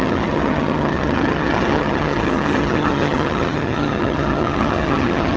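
Helicopter in flight just after take-off: a steady drone of rotor and turbine engine.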